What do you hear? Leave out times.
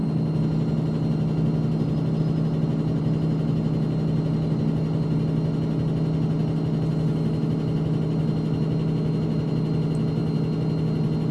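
NefAZ-5299 city bus's engine idling while the bus stands still, heard from inside the passenger cabin: a steady low hum with a constant pitch.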